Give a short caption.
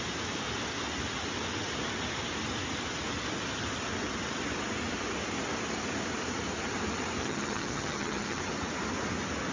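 Small forest waterfall spilling over low rock ledges into a shallow stream.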